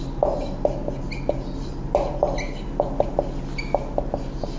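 Marker pen writing on a whiteboard: irregular taps of the tip against the board, with a few short squeaks as strokes are drawn.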